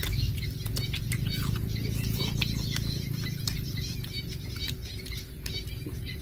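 Chewing and lip-smacking with scattered small clicks of a fork on food, over a low steady rumble.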